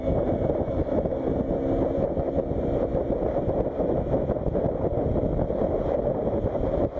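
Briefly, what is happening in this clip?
KTM RC 125 motorcycle's single-cylinder engine running at a steady cruise, recorded on board over heavy wind rush on the microphone.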